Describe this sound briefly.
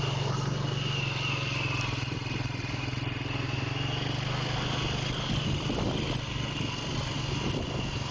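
Honda Rancher ATV's single-cylinder four-stroke engine running steadily, with a high whine wavering up and down above it.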